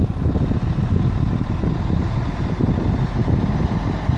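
Mercedes-Benz Axor dump truck's diesel engine running steadily while its tipper body is raised and the load of earth slides out the back.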